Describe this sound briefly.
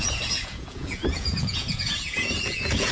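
A flock of whistling ducks (wisi wisi) calling, many squealing whistles overlapping without a break, over a steady low rumble. A few sharp knocks cut through.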